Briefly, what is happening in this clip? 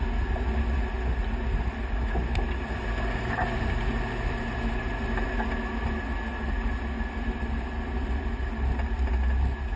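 Road noise from under a moving Toyota Tacoma pickup: front tyre rolling on pavement and air rushing past, over a steady low rumble.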